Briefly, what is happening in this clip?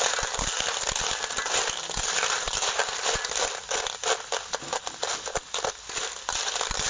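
Cockles in their shells sizzling and crackling as they fry in a hot metal wok, with a steady hiss full of small pops and clicks.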